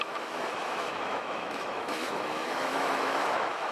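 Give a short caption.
Dirt bike engine pulling along a dirt trail under heavy wind rush on the mic, its revs rising several times as it accelerates.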